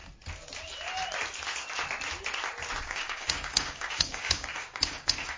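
Manual typewriter typing: a quick run of key strikes, then from about halfway through louder, separate strikes, about three a second.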